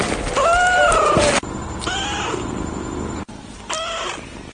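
Kittens mewing: one clear mew that rises and falls about half a second in, then several shorter, fainter mews.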